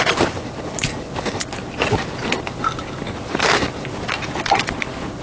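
Scattered faint clicks and rustles of small plastic hose fittings, clips and clear tubing being handled on a wooden workbench, the loudest a brief rustle about three and a half seconds in.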